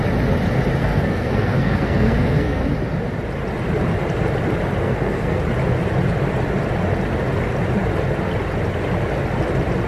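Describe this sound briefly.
A steady low rumble and hiss of open air.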